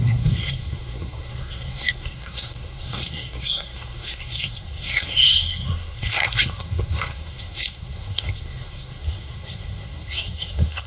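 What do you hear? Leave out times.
Macaques eating corn on the cob: scattered crunching clicks from biting and chewing the kernels.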